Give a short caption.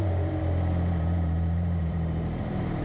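Ford F-150 engine heard from the engine bay through the stock factory air intake, idling and revved in a series of short blips that rise and fall.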